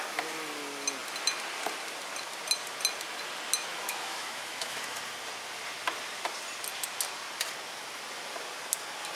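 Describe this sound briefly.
Scattered clinks and clacks of cooking utensils against ceramic noodle bowls and metal pot lids at a street-food cart, over a steady hum of road traffic.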